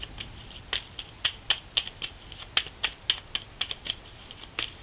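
A deck of tarot cards being shuffled by hand, heard as a quick, irregular run of light card clicks.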